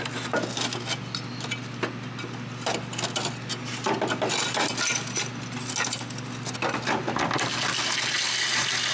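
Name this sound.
impact wrench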